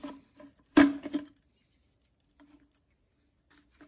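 Thin sheet-metal air-swirl insert clattering and clinking against the car's air-intake hose as it is worked out of the pipe. There is one sharp metallic clatter about a second in, a few smaller clicks just after, and then only faint ticks.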